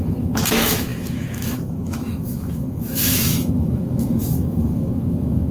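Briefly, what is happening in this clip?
Handling noise around an opened laptop.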